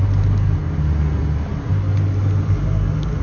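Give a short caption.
Low, uneven outdoor rumble with a faint hiss above it and no distinct events.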